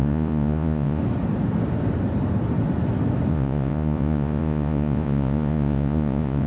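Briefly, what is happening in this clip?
A car driving at highway speed, heard from inside the cabin.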